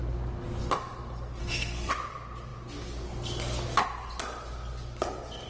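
Pickleball rally: about five sharp pops of the plastic ball off paddles, spaced a second or two apart, each with a brief ring, over a steady low hum.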